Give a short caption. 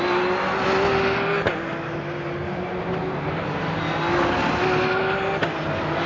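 Several Porsche race cars' flat-six engines at high revs, the pitch climbing and dropping in steps as the drivers shift gears and cars pass through a corner.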